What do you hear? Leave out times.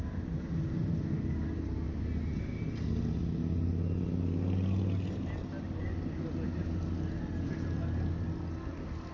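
Wind buffeting a ride-mounted camera microphone as a Slingshot reverse-bungee capsule swings and is lowered: a steady low rumble with a faint hum underneath.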